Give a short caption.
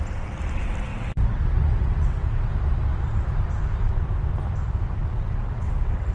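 Steady rushing of a small stream of water spilling over stones, with a low rumble of wind on the microphone.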